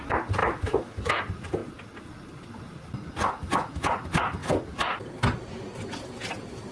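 Kitchen knife slicing zucchini and then cutting carrot into matchsticks on a wooden cutting board. Each stroke is a sharp knock of the blade on the wood, about three a second, in two runs with a pause of a couple of seconds between them.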